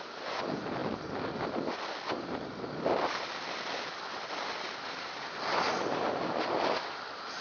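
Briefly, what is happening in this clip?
Wind rushing over a head-mounted action camera's microphone on a moving bicycle: a steady roar of noise with several louder gusts.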